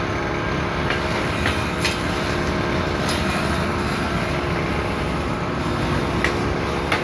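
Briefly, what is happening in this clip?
Steady outdoor background hum with a few constant tones, broken by irregular sharp clicks and knocks.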